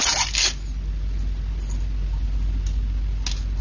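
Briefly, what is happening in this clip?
Sprinkles and glitter rattling in plastic shaker bottles as they are shaken out over slime in a glass.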